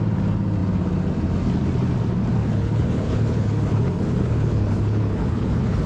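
Personal watercraft (jet ski) engine running at a steady pitch while under way on the water.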